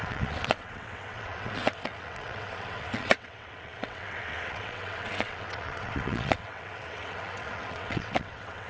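Kitchen knife slicing an onion on a wooden cutting board: sharp, irregular knocks of the blade meeting the board, about eight in all.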